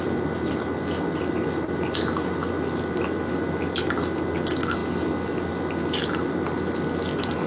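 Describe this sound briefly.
A person chewing a mouthful of Trix cereal soaked in wine: faint crunching, with a few light, short clicks spread through, over a steady low hum.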